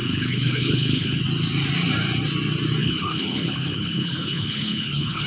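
Steady low rumbling noise on an outdoor football pitch, with faint steady high-pitched tones above it.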